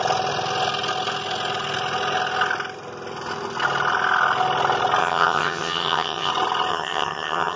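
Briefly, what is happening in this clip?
Scroll saw running with its blade cutting through a small wooden workpiece, a steady mechanical buzz that swells and eases as the piece is fed and turned.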